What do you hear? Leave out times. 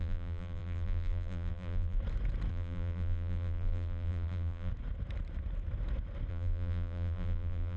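Motorcycle cruising on a wet highway in the rain: a steady heavy rumble of wind on the microphone over engine and tyre noise, with a constant hiss of wet road and spray.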